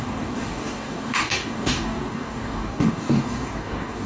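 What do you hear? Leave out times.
A baby gnawing and mouthing a Japanese baby biscuit.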